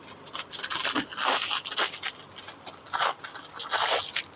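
Clear plastic bag holding a set of broad gold bangles, crinkling and rustling in a run of irregular bursts over about four seconds as it is handled.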